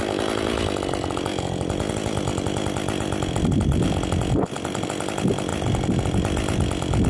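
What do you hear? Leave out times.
Husqvarna 550 XP two-stroke chainsaw revving up and down again and again as it cuts branches off a felled fir.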